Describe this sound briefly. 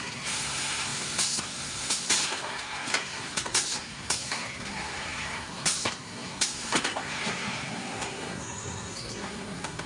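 Factory machinery on a rubber track preforming line runs with a steady hum.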